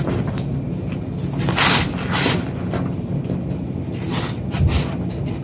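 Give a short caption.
Pot of water at a rolling boil, bubbling, with irregular splashes and knocks as pieces of cow foot are dropped into it by hand.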